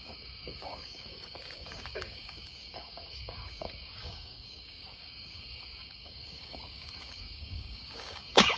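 Night insect chorus of crickets, a faint steady high-pitched trill, with soft scattered rustles and steps in mud and grass. About eight and a half seconds in comes one sudden loud thump.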